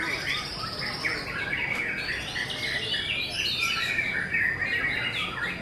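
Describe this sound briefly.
Caged white-rumped shamas (murai batu) singing at full tilt: a dense, unbroken chorus of rapid overlapping whistles, trills and harsh notes from several birds at once.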